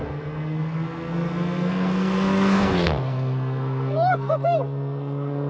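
Volkswagen Golf 6 GTI with a titanium aftermarket exhaust driving past. Its four-cylinder turbo engine note builds as the car approaches, peaks about two and a half seconds in, then drops in pitch as it goes by and carries on at a steady lower note. About a second later come three short, high-pitched calls, each rising and falling.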